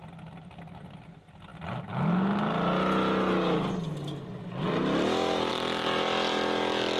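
Formula Offroad car's engine at the start line: a low run, then revs rise sharply about one and a half seconds in and hold, dip briefly, and climb again to a high, steady pitch as the car sets off up the course.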